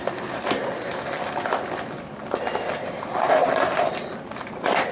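A plastic postal mailer being handled and pulled open: faint crinkling and rustling with small clicks, and one sharp snap near the end.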